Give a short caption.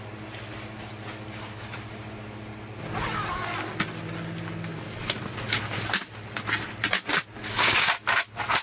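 Hard plastic parts clicking and snapping together and a plastic bag rustling and crinkling as a folding plastic frame and a collapsible bucket are put together and lined with bags. The clicks come in scattered bursts, over a steady low hum.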